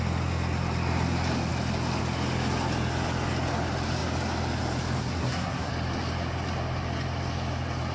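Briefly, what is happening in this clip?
IMT 542 tractor's diesel engine running steadily under load, driving a SIP Tornado 40 pull-type harvester as it works through standing maize.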